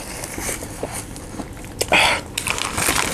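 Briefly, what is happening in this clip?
Foil snack packets crinkling as hands rummage in them for chips.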